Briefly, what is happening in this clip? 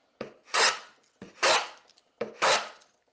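A hand tool scraping across a wooden board in short, scratchy strokes.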